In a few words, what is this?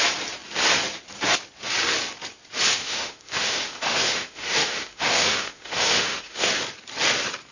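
hand tool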